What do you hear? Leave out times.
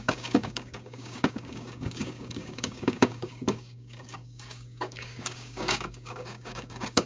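Phillips screwdriver backing out the small screws that hold an inkjet printhead in its plastic carriage: irregular light clicks and scratches of the bit and screws, over a steady low hum.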